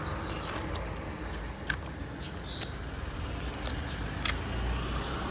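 Stray cats eating scraps close by: scattered soft clicks of chewing and mouthing food, over a low steady background rumble.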